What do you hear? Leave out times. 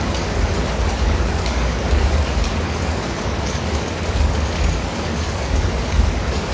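Steady rain falling on a clay-tile roof and garden leaves: an even, unbroken hiss with many small drop impacts ticking through it.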